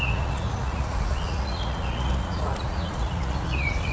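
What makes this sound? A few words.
gosling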